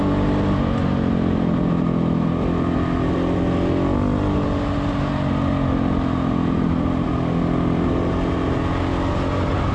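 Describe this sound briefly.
KTM motorcycle engine running under way, its revs climbing and dropping back several times as the rider works the throttle and gears.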